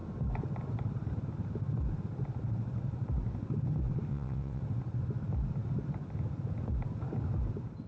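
A vehicle running along a road: steady low rumble with scattered bumps and wind buffeting the microphone. The sound drops out abruptly right at the end.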